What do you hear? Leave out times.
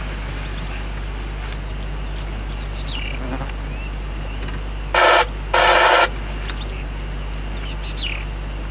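Steady high-pitched chirring of grassland insects, with faint scattered bird chirps.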